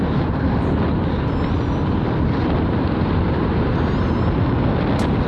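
Loud, steady rush of wind buffeting the microphone over road and engine noise from a motorcycle riding at speed.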